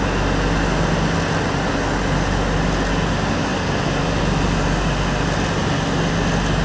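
Steady rushing drone of jet aircraft noise, with a low hum underneath and a faint constant high whine.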